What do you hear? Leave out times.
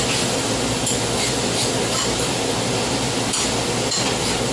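Scattered light clicks and clinks over a steady low room hum.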